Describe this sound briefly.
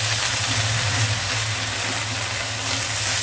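Minced corned beef with onion and garlic sizzling in a non-stick frying pan as it is stirred with a silicone spatula.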